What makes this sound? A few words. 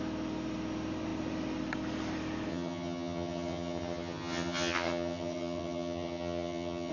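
hum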